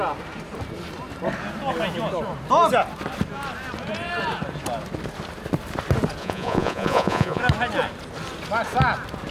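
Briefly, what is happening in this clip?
Indistinct shouts of footballers calling across the pitch.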